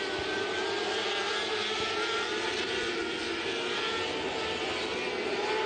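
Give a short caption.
A pack of 600cc micro sprint cars racing, their high-revving motorcycle engines making a loud, continuous drone whose pitch rises and falls as cars accelerate out of the turns and pass by.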